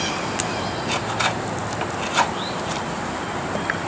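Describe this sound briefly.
A knife scraping bark off a wooden stick in short, separate strokes over a steady background hiss.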